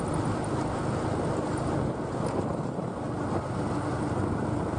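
A vehicle running while it rides along a road, with wind rushing on the microphone: a steady, loud rumble throughout. A faint steady tone joins a little past halfway.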